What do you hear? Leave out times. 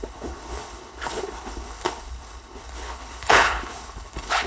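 A changing table being clipped onto the top rail of a play yard: scattered light knocks and rubs of plastic and padded fabric on the frame.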